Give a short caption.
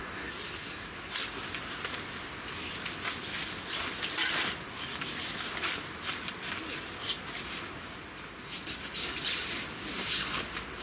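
Rustling and handling of camp bedding on a folding cot: a sleeping mat being unrolled and a sleeping bag shaken out and spread.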